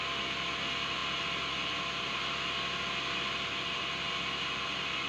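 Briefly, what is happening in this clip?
Large sawmill band saw running steadily, a continuous machine drone with a high, even whine.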